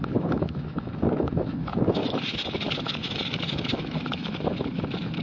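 Wind buffeting the microphone over mountain bike tyres rolling through dry fallen leaves, with many small clicks and knocks of the bike rattling on the rough trail. A steadier high hiss comes in about one and a half seconds in.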